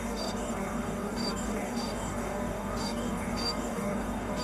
This factory is using biogas in aim to produce energy. Gas comes from the biggest dump of Belgium. Recording of an installation set in alarm, because of a boiler shutdown.
Mont-Saint-Guibert, Belgium, 2 October